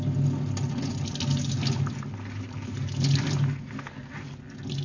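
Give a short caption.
Wet loofah and foam sponges squeezed repeatedly by rubber-gloved hands in a stainless steel sink, water squelching out of them and splashing onto the metal.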